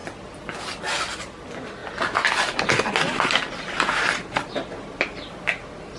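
Paper crinkling and rustling as a small folded brown-paper box is opened by hand, with a run of sharper crackles and clicks from about two to four seconds in.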